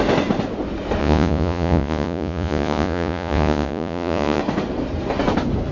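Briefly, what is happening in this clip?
Double-stack container freight train passing close by: a steady rumble of the cars, with wheels clicking over the rails in an even, repeating rhythm.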